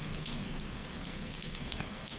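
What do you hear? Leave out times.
Plastic blocks of a Xiaomi infinity-cube fidget toy clicking against each other as they are flipped and folded by hand.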